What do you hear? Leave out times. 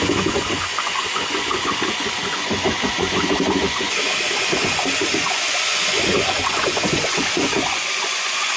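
Crinkling plastic and liquid being poured.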